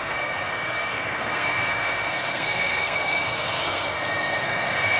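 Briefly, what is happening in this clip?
Twin jet engines of a Sukhoi Su-57 fighter taxiing: a steady high whine with two piercing tones over a rush of exhaust noise.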